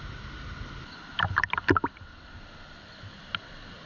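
Stream water splashing and sloshing, with a quick cluster of splashes about one and a half seconds in and one more short splash near the end.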